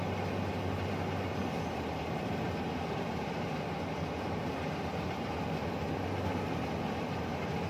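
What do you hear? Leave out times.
Iseki HC80P rice combine harvester running while it cuts and threshes rice: a steady, continuous machine noise with a low engine hum underneath.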